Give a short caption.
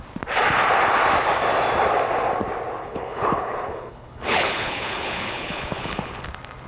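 A man's forceful, audible breathing paced with slow loaded squats: three long breaths, the last one quieter.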